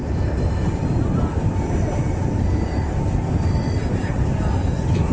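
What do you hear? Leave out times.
Monte Generoso rack railway carriage running along the track, heard from inside: a steady, loud low rumble with faint high whining tones above it.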